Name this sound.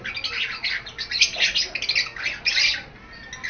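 lovebird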